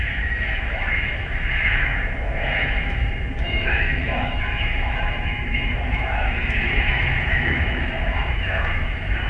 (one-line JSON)
{"title": "Sint-Jans-Molenbeek, Belgium - Broken intercom", "date": "2013-03-24 18:12:00", "description": "A broken intercom was transmitting the sounds from the interior of a flat into the public space of the road. The sound was treble-heavy and could be heard from a surprising distance. Recorded with EDIROL R09 amd onboard microphones, sat on a piece of the door very close to the intercom.", "latitude": "50.85", "longitude": "4.32", "altitude": "38", "timezone": "Europe/Brussels"}